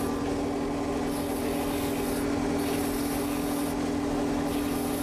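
Self-propelled crop sprayer running through a field, heard from inside the cab: a steady engine and machinery hum with one constant tone above it.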